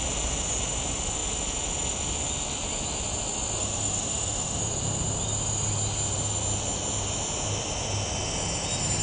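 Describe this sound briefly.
GAUI 330X-S quadcopter's electric motors and propellers whirring steadily in flight.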